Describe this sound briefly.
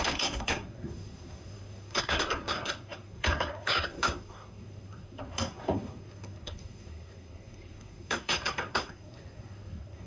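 Ceramic plates and dishes clinking and knocking on a stone countertop in short bursts of clatter.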